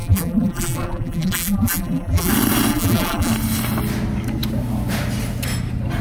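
A person slurping thin janchi guksu noodles, with a longer noisy slurp about two seconds in and a few short clicks just before it. A steady low hum runs underneath.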